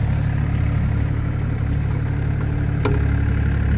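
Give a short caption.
Diesel engine of an Everun ERE18 1.8-ton mini excavator running steadily.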